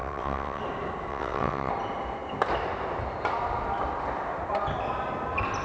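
Badminton rackets hitting shuttlecocks in sharp cracks, four of them, the loudest about two seconds in. Between the hits, shoes squeak briefly on the wooden court floor.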